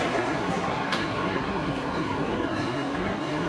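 Steady, loud rumble of heavy forging-shop machinery around a large forging press working a red-hot shaft, with a steady whine of tones over it.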